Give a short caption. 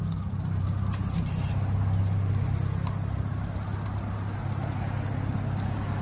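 Passing road traffic.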